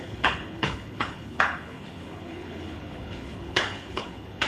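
Footsteps climbing stairs: sharp slapping steps about two or three a second, a run of five, a pause of about two seconds, then three more near the end.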